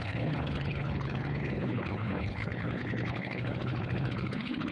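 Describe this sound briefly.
Boat engine running steadily as the fishing boat moves across open water.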